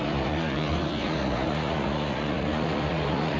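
Motorcycle engine running hard as the rider circles the vertical wooden wall of a well-of-death drum, a loud steady drone whose pitch swells and falls as the bike sweeps around.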